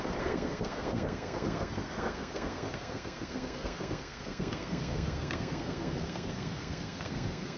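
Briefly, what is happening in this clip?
Thunderstorm with steady rain and rolling thunder.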